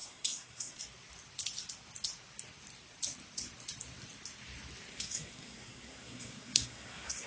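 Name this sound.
dripping water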